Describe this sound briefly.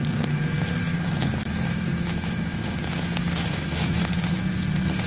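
Wood fire crackling in a small camping wood stove under beef steaks on a wire grill, over a steady low hum from the stove's battery-powered blower fan.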